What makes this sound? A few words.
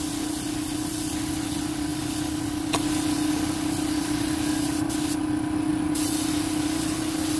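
spray gun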